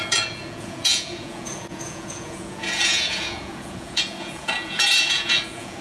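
Steel tube frame pieces clinking and clattering against a steel welding table as they are set in place for welding: a handful of sharp metallic knocks that ring briefly, the loudest about a second in, and two short rattling clatters later on. A steady low hum runs underneath.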